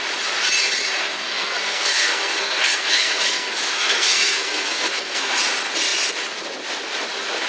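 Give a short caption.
Coal train's freight cars rolling past on steel rails: a steady rush of wheels with repeated clicks as the wheels cross rail joints.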